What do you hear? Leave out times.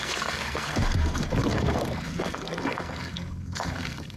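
A hooked black bass splashing at the water's surface while being fought.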